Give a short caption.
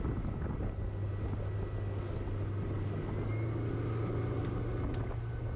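Motorboat engine running steadily under way, with wind buffeting the microphone and water rushing past the hull.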